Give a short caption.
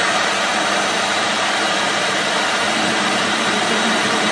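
Handheld hair dryer running steadily, blowing air through a plastic bag held over an inflatable toy to inflate it.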